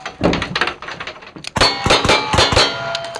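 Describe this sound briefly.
Fast strings of gunshots, each with the ringing clang of a steel plate target being hit, starting with a lever-action rifle.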